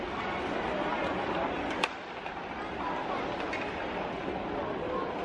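Ice hockey arena ambience: the crowd chattering and skates scraping on the ice, with one sharp crack of the puck about one and a half seconds in.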